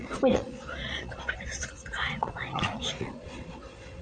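A girl whispering, soft breathy speech with no clear words, after a short voiced syllable about half a second in.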